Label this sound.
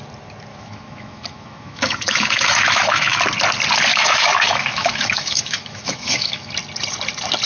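running water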